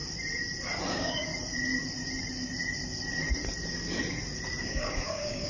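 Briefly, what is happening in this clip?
Steady chorus of night insects such as crickets, a continuous high-pitched trilling.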